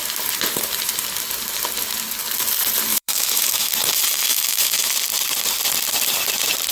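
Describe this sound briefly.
Eggs frying in a pan: a steady sizzle with many small crackles and pops.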